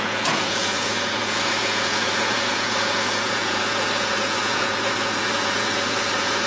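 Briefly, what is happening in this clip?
Handheld propane torch burning with a steady hiss as its flame heats the neck of a glass bottle.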